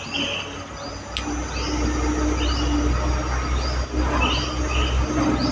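Bulbul calls: short, high chirping notes repeated about twice a second, with a single sharp click about one and a half seconds in, over a steady low rumble.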